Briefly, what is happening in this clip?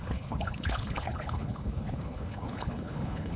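Water splashing and trickling in short, irregular bursts as a mirror carp is slid from a wet sling into shallow pond water and swims off, with hands sloshing in the water, over a low steady rumble.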